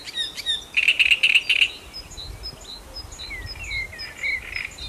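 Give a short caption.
Great reed warbler singing.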